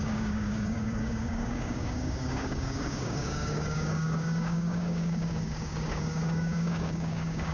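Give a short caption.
Racing kart engine running at speed, heard onboard with wind buffeting the microphone.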